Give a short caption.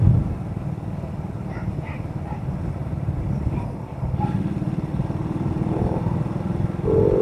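Motorcycle engine running steadily while riding, heard from a camera on the bike with road and wind rumble.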